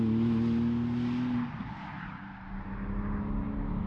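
Porsche Cayman GTS 4.0's naturally aspirated 4.0-litre flat-six driving away after a pass-by. Its engine note holds a steady pitch while fading, then drops off sharply just under two seconds in, leaving faint road and wind noise.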